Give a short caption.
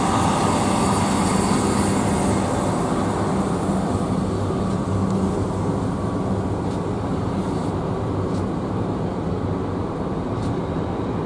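Boeing 767 jet engines as the airliner rolls out along the runway after touchdown.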